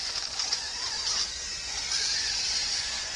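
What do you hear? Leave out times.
Scale RC crawler trucks driving along a muddy trail, their small electric motors and geared drivetrains whining as the tyres squelch and crunch through mud and roots.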